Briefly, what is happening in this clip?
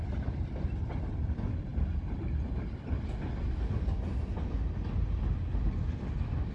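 Tank cars of a Union Pacific oil train rolling slowly across a steel girder bridge as the train backs down. The wheels make a steady, unbroken rolling rumble.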